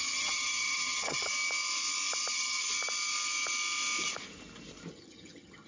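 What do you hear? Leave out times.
LG dishwasher running with a loud, steady high-pitched whine over a hiss.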